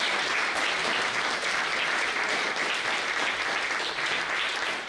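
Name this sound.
audience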